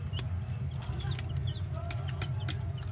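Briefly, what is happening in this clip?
Domestic chicks peeping, with many short high cheeps and some wavering calls, over a steady low hum and scattered sharp clicks.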